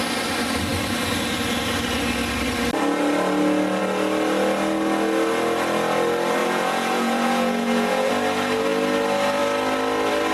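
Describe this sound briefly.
Holden VZ Commodore's cammed L76 6.0-litre V8, breathing through extractors and a twin 3-inch exhaust, making full-throttle pulls on a chassis dynamometer.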